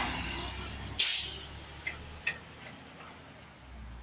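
Heil DuraPack Rapid Rail automated side-loader garbage truck running, with a sudden loud burst of air hiss about a second in, typical of the air brakes being released as the truck moves off. A couple of sharp clicks follow, and the engine rumble swells again as it pulls away.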